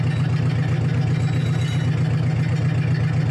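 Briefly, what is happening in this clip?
An engine idling steadily at an even speed, with a rapid, regular beat and no change in pitch.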